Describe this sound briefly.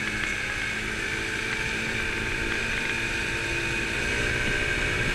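Kymco Agility 50cc scooter's single-cylinder engine running on the move, its pitch rising and falling as the throttle is opened and closed.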